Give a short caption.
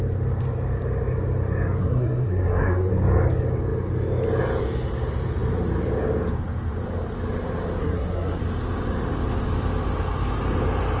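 Douglas DC-3 (C-47 Skytrain) with two Pratt & Whitney R-1830 radial engines running in a flypast.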